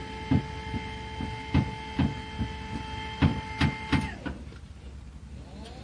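Ritter 223 power exam table's electric drive motor running with a faint steady whine and light irregular clicks as the backrest lowers. About four seconds in it winds down in pitch and stops, and near the end a motor starts again with a whine that rises in pitch.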